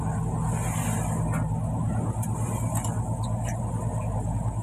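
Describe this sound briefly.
Fishing boat's engine running steadily with a loud, even drone, heard on deck.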